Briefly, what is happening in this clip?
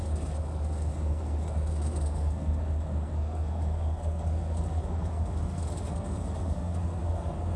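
Steady low rumble of a moving vehicle heard from inside the cabin.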